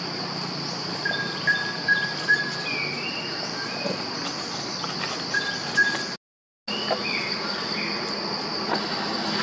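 Steady high-pitched drone of forest insects, with a few short whistled calls over it. The sound cuts out completely for about half a second two-thirds of the way through.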